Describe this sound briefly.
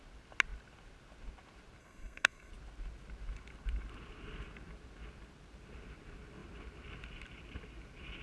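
Horse being ridden across grass, picked up by a rider's head-mounted camera: wind buffeting the microphone.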